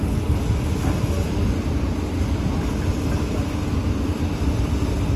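Diesel engines of Hitachi excavators and a dump truck running steadily with a constant low drone.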